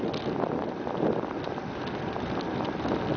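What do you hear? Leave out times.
Wind rushing and buffeting over the microphone of a camera riding on a moving bicycle.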